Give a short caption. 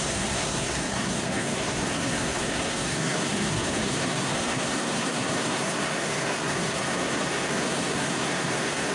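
The cart's motor running steadily and driving the roller chains over their sprockets and the newly fitted idler, a continuous mechanical whir and chain clatter with a faint whine that comes and goes. This is the first run of the completed drive train, with the idler holding the chain snug.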